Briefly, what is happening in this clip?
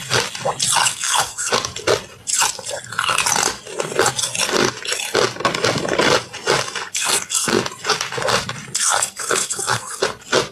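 Hard clear ice being bitten and chewed: a dense, unbroken run of sharp crunches and cracks.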